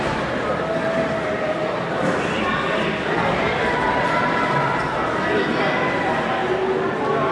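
Several voices talking and calling out at once, overlapping and indistinct.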